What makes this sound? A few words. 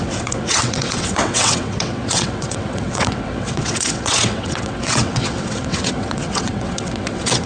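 slime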